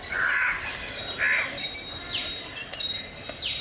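Birds calling in the background: two short calls in the first second and a half, then two falling whistled calls later on.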